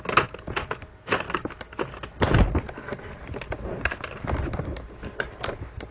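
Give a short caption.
Irregular clicks, knocks and rattles of plastic makeup tubes and a plastic drawer being handled on a desk, mixed with low thumps and rubbing as the webcam is moved.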